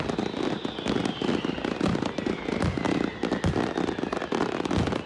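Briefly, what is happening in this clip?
Fireworks display: a dense, continuous barrage of bangs and crackling.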